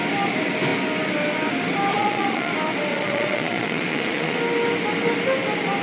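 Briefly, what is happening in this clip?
Automatic car wash running, heard from inside the car: spinning cloth brushes sweeping over the body and windows while water sprays against the glass, a steady, continuous rush of noise.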